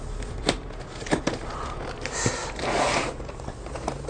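Hands working at the taped flaps of a cardboard box: faint scraping and tearing of cardboard and packing tape, with a few light clicks and taps.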